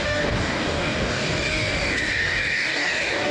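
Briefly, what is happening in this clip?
Racing go-kart's motor heard from the driver's seat during hot laps, whining up in pitch on each straight and dropping back into the corners, several times over, over steady rumbling road and tyre noise.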